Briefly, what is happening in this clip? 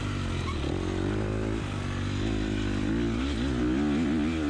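Dirt bike engine being ridden hard, its pitch rising and falling continuously as the throttle is opened and closed through the turns.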